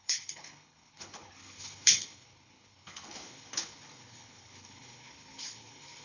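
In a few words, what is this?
pan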